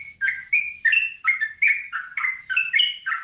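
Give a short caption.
Yellow-vented bulbul (trucukan) singing.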